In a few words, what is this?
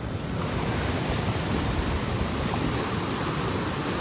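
stream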